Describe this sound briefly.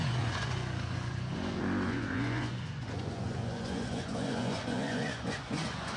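Enduro dirt-bike engines revving hard and unevenly, the pitch rising and falling again and again as the bikes labour up a steep, loose slope.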